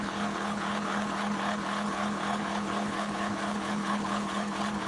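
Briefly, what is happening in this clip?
Honda Accord engine held at a steady high rev, with Mountain Dew and PBR beer in its crankcase in place of oil and its coolant drained, being run until it fails.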